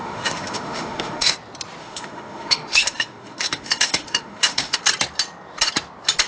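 Hi-Lift jack being worked by its handle: the climbing pins and running gear clicking and clanking on the steel standard in quick, irregular metallic clicks, with one loud click about a second in and a dense run of clicks in the second half. The running gear sticks instead of sliding freely, which a speaker puts down to likely corrosion and old lubrication gumming up the climbing pins.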